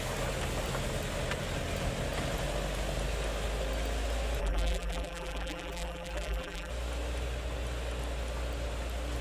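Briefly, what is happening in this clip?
Isuzu Elf microbus's diesel engine running under way, heard from inside the cabin with road noise.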